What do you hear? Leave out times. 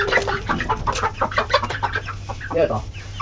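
Rhode Island Red chickens clucking and squawking in short bursts while one is caught and held.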